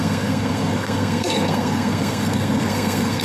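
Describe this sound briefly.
Thick sweet and sour sauce bubbling in a pan as fried chicken pieces are tipped in from a colander and stirred with a wooden spoon, over a steady low hum.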